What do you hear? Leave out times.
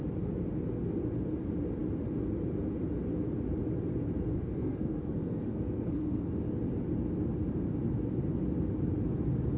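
Airbus A330-300 cabin noise while taxiing.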